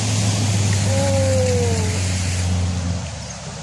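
A motorboat's engine drones steadily across the lake and fades away about three seconds in, as the boat passes. Partway through, a single short falling call sounds faintly over it.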